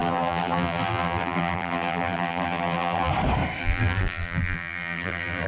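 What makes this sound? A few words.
underwater ambience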